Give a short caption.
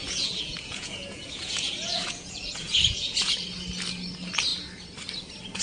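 Birds chirping faintly outdoors.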